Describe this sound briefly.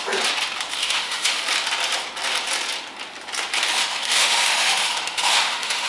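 A hand squeezing and rubbing crumbly pâte sucrée dough (flour being worked into creamed butter, sugar and egg yolk) in a stainless steel bowl: irregular soft crackling, crunching and scraping.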